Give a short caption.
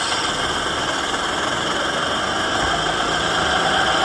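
Onboard sound of a go-kart at racing speed: the engine's pitch rising and falling slowly through the corners under a steady rush of noise.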